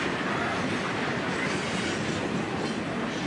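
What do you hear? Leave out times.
Loaded grain hopper wagons of a freight train rolling past, making a steady noise of steel wheels running on the rails.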